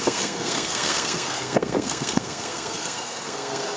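Wind buffeting the microphone: a steady rushing noise, with a few light knocks and one sharper knock just under two seconds in.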